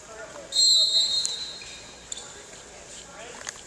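A referee's whistle blown once about a second in: a single high, piercing blast lasting well under a second that fades away, the loudest sound here. Shouting and chatter from coaches and spectators carry on around it.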